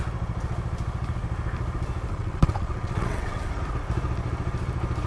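Bajaj Dominar 400's single-cylinder engine running with a steady, even pulsing rumble. A single sharp click comes about halfway through.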